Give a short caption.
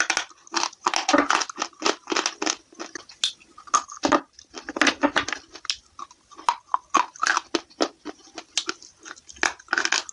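Close-miked biting and chewing of slate pencil and slate pieces.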